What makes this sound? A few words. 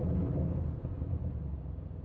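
car engine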